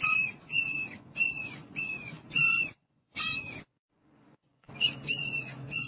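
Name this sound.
animal call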